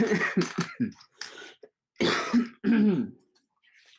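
A man coughing in several loud bursts and clearing his throat: a run of coughs in the first second, then two more about two and three seconds in.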